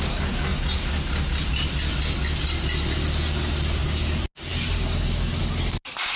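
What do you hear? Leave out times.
Gas torch flame running with a steady low rumble and hiss while it is played into a Tata BS6 silencer's canister to burn it clean.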